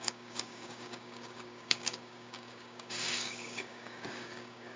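Hands handling small craft materials on a tabletop: a few light clicks and taps, then a brief rustle a little past halfway.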